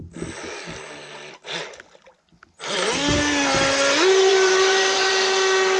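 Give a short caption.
Small waves lapping against a camera at the waterline.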